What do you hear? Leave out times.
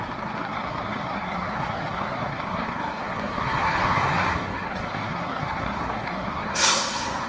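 Iveco Stralis truck's Cursor 13 straight-six diesel running steadily.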